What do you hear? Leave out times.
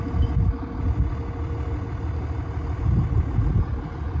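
Fire engine's diesel engine idling steadily as the truck creeps slowly forward, with a few brief thumps now and then.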